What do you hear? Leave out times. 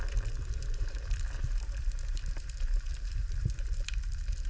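Underwater noise picked up by a GoPro in its waterproof housing: a steady low rumble of moving water, with many faint crackling clicks scattered through it.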